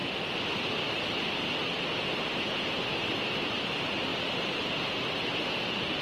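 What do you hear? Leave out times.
Shallow mountain river rushing over boulders and rocky rapids.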